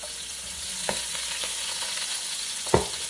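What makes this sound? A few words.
frying onions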